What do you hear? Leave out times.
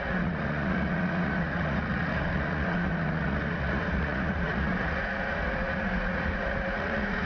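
Onboard sound of a 360 winged sprint car's V8 engine running hard while lapping a dirt oval.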